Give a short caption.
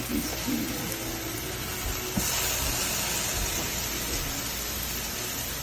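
Skewers of cream-marinated chicken sizzling in hot oil in an electric skillet.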